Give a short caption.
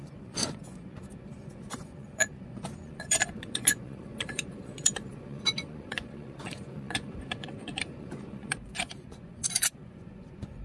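Sharp metallic clinks and knocks of aluminium ingots and scrap being handled and loaded into a crucible, over a steady low hum.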